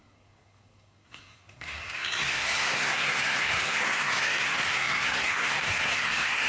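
A short hush of near silence, then audience applause breaks out about two seconds in, swells quickly and holds steady.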